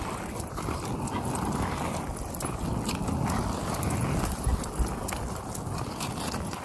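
Footsteps of a person and a large dog walking on pavement, with scattered small clicks and a low rumble from the phone being carried.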